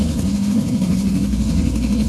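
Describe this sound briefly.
Turbocharged Honda CB750 SOHC inline-four drag bike engine running at a steady idle.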